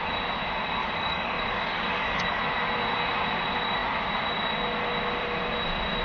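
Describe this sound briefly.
Boeing 767-300's twin turbofan engines running at taxi thrust, a steady high whine over a rushing rumble.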